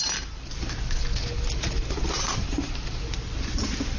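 Light clicks and clinks of handling as small pieces of cut aluminium bar stock are picked up and moved about on a workbench. A few scattered taps come in a small cluster a little past halfway.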